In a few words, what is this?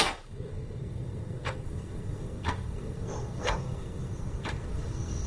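ticking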